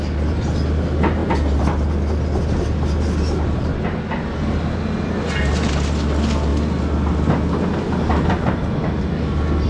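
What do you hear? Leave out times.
Volvo EC220DL excavator's diesel engine running steadily, heard from inside the cab, with scattered clanks and scrapes as the stick rake drags through soil and roots.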